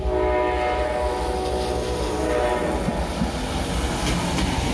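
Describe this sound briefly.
Amtrak passenger train's horn sounding for a grade crossing: a long blast, a short one.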